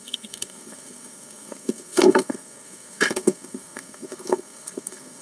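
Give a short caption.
Scattered light clicks and knocks of small plastic shaver parts being handled and pulled apart by hand.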